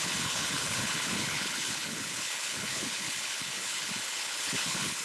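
Small industrial steam tank locomotive blowing off steam through its safety valves: a loud, steady hiss, with an uneven low rumble beneath.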